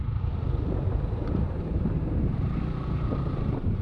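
Suzuki Gixxer SF motorcycle riding along, its single-cylinder engine running steadily under a rush of wind on the microphone.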